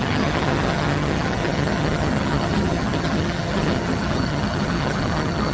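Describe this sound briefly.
A diesel-hauled passenger train rolling past with a steady rumble of wheels on the rails and a low engine hum.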